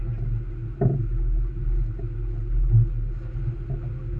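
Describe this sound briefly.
Olson 25 sailboat beating through chop, heard through a mounted camera: a steady low rumble of wind and rushing water, with irregular knocks as the hull slaps into waves.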